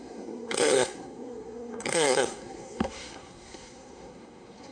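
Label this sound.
MIG welder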